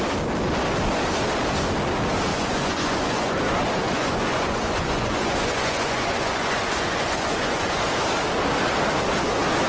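Loud, steady wind buffeting on the microphone over rushing sea water, as heard from a boat moving across open water.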